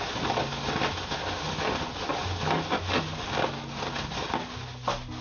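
A thin plastic bag crinkling and crackling as it is shaken and rubbed by hand, with cut cucumber and daikon pieces tumbling inside to coat them in salt and seasoning.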